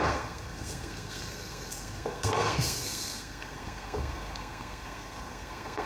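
Handling knocks and rustles from a roll of black electrical tape being worked around coax cable on a tabletop, with a sharp knock just after the start and a louder clatter about two and a half seconds in, followed by a brief hiss.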